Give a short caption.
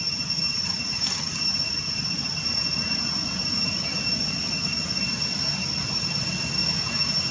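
Insects in the forest, likely cicadas or crickets, droning steadily with a constant high-pitched whine, over a low steady rumble.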